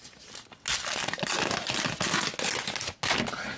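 Baseball card pack wrapper being torn open and crinkled by hand. It makes a dense run of crackly rustles that starts about a second in.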